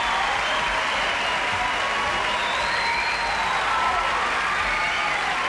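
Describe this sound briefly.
A studio audience applauding steadily, with voices calling out and cheering over the clapping.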